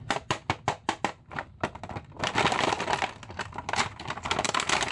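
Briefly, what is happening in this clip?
Cardboard box and clear plastic packaging of an action figure being handled and opened, crinkling and crackling in quick runs of clicks.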